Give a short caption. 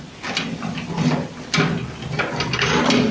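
Screwdriver working the terminal screws of miniature circuit breakers in a three-phase distribution board.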